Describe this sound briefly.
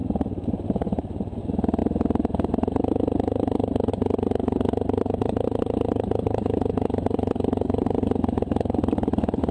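A 2009 Honda CRF230L's single-cylinder four-stroke engine running under way on a dirt trail, its note rising and falling with the throttle.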